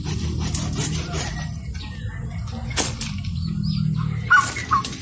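Leafy Madre de Agua branches rustling as they are broken off for cuttings, with several sharp cracks over a steady low rumble.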